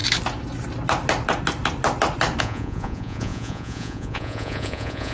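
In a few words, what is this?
pepper grinder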